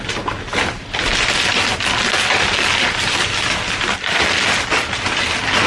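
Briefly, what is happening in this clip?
Plastic wrap rustling and crinkling as the white metal frame pieces of an IKEA Algot unit are unwrapped and handled.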